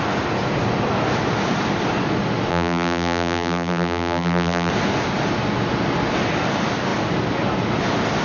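Six-colour Mitsubishi Diamond 3000 sheet-fed offset printing press running: a loud, steady mechanical rush with no distinct beat.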